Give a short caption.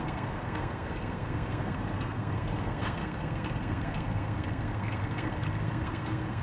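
Steady low rumble of a bicycle rolling along a paved path.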